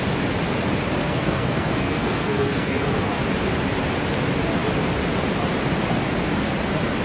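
Steady rush of water from the underground river and waterfall of Devil's Throat Cave, heard through the rock tunnel as an even, unbroken noise.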